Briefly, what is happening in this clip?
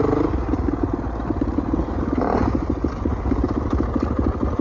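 Dirt bike engine running on a rough trail.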